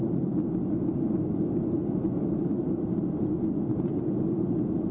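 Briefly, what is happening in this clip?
Steady, even cabin noise of a Boeing 737-700 in flight, heard from a window seat over the wing: the hum of its CFM56-7B turbofan engines and the rush of air past the fuselage, mostly low in pitch and unchanging.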